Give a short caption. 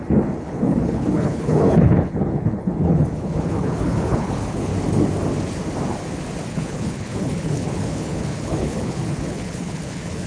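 Steady rain hiss.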